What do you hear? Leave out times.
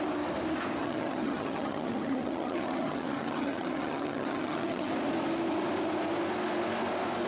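A pack of pro trucks racing on a dirt oval. Their engines run hard together in one steady, loud drone, the pitch rising and falling as the trucks come and go.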